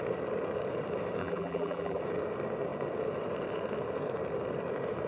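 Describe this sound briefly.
Vevor smelting furnace's burner running steadily, a constant rushing noise, as it heats aluminum scrap in the crucible.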